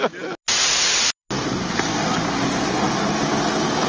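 A loud burst of even static hiss lasting about half a second, cut off by brief dropouts on both sides, about half a second in. After it, an off-road vehicle's engine runs steadily.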